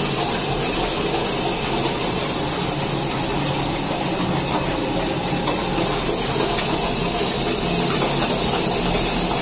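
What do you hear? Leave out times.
Hot oil sizzling and bubbling in a large iron kadhai as small pani puri dough discs deep-fry and puff up, a steady hiss. A few light clicks.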